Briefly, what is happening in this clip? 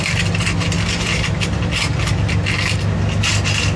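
Scattered faint light clicks and taps from wiring and multimeter test leads being handled, over a steady low hum.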